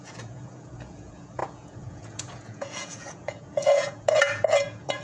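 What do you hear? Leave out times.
Plastic spoon scraping and tapping against a nonstick pot as cooked rice is spread in a layer over chicken gravy.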